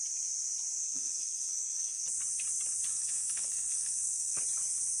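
A steady, high-pitched insect chorus drones without a break and swells slightly about two seconds in. Faint scattered ticks and rustles sit underneath it.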